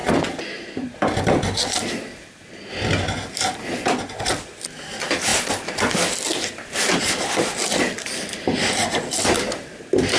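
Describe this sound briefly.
Steel blades shaving wood from a wooden handle blank.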